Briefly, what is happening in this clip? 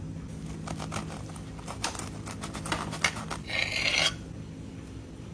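Knife cutting through a grilled chapati wrap on a slate board: a run of small crackling clicks as the toasted crust gives.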